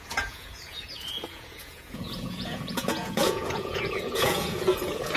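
A few faint bird chirps, then a low steady rushing from the covered wok over the fire. A few sharp clinks follow as the steel lid is handled on the iron wok, one of them ringing briefly.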